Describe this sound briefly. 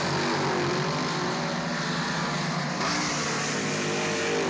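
Dirt modified race cars running hard around a clay oval, several engines revving up and falling off through the turns.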